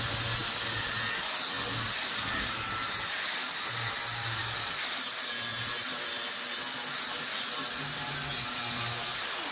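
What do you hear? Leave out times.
Handheld angle grinder with a cutoff wheel cutting through steel plate, running steadily, mostly high-pitched.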